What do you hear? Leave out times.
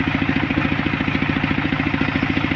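Homemade engine-driven circular saw bench running steadily as its blade rips coconut wood, a constant engine hum under the dense hiss of the cut. The brighter cutting noise swells and eases a few times as timber is fed through.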